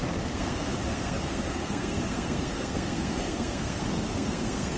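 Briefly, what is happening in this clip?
Loud, steady roar of a large waterfall, heard from its brink right beside the plunging water.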